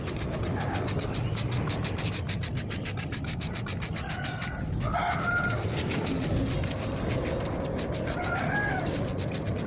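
Hand trigger spray bottle being pumped rapidly, a quick run of short hissing squirts of fungicide spray onto grape leaves. A few chicken clucks sound in the background.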